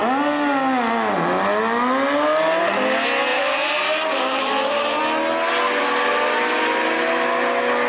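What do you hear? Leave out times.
Drag-racing sport motorcycles.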